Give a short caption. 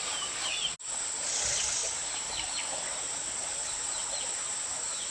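Outdoor ambience of insects trilling in a steady high drone.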